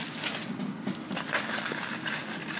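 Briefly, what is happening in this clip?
Red tissue paper crinkling and rustling as it is unwrapped by hand.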